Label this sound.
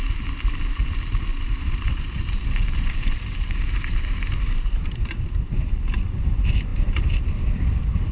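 wind noise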